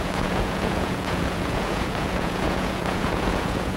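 Steady hiss with a low steady hum and scattered faint clicks: the background noise of a silent archival film transfer, with no sound from the rocket launcher itself.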